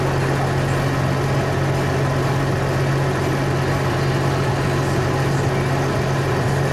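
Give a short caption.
New Holland T7-210 tractor's six-cylinder diesel engine idling steadily at about 910 rpm with the tractor parked, heard from inside the cab as a constant low hum.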